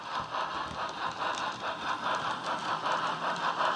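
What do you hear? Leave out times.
Model train running past: the Hornby D16/3 steam locomotive's DCC sound playing from its onboard speaker, together with the fine rattle of the model wagons' wheels on the track.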